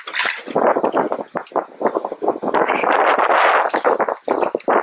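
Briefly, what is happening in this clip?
Water splashing in irregular bursts at the surface right beside a boat, as a lightly hooked fish thrashes and shakes free and the lure is pulled out of the water.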